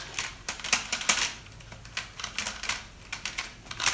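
Irregular light clicks and taps of a small plastic RC buggy being handled and turned over in the hands. The clicks bunch up in the first second and a louder one comes near the end.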